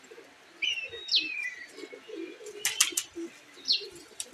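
Domestic pigeons cooing low and wavering, with a few short high chirps that fall in pitch and a couple of sharp clicks about three seconds in.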